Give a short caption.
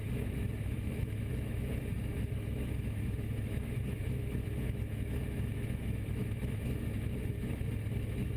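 Bomber-class dirt track race car's engine idling steadily, heard from inside the cockpit, with no revving.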